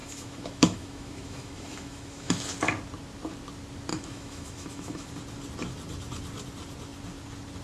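Small objects being handled and set down on a workbench, with some scratching and rubbing. There is a sharp tap about a second in, a short cluster of clicks near three seconds and a softer tick just after four seconds, over a faint steady hum.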